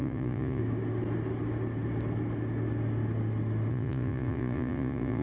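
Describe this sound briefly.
Claas Mega 360 combine harvester running steadily under load while harvesting sunflowers, a loud continuous engine and machinery drone.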